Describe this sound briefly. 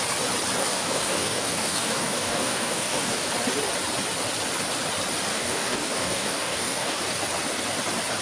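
Water pouring over small stone cascades into a rock pool, a steady, loud rush.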